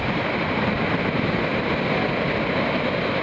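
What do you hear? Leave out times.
Large shorebreak waves breaking and white water rushing up the beach: a steady, dense roar of surf that never lets up.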